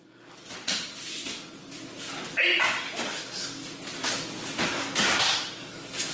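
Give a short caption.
Aikido throws in quick succession: bodies repeatedly hit the tatami mats in breakfalls, each landing a sharp slap or thud.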